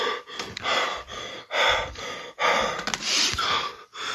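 A person breathing hard and fast, quick heavy gasping breaths in and out about two a second, worked up from excitement to the point of feeling faint.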